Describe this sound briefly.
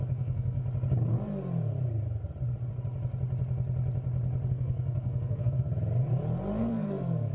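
Kawasaki Versys 650 parallel-twin engine idling and revved repeatedly in short throttle blips. It runs first through the stock exhaust silencer.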